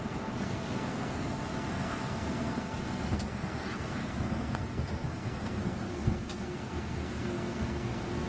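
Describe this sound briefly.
Cabin noise of a Boeing 767-200ER heard from a seat over the wing during landing and rollout: a loud, steady rumble of engines and airflow carrying a thin whine.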